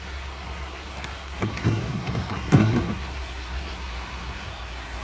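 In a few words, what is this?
robot vacuum dock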